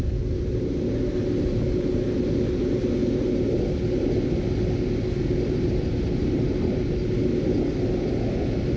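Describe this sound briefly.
Bizon ZO-58 Rekord combine harvester running steadily: a deep, even engine rumble with a steady whine.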